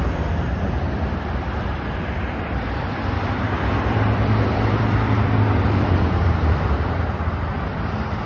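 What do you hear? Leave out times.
Road traffic driving through an intersection: cars, pickup trucks and semi trucks passing, with engine drone and tyre noise.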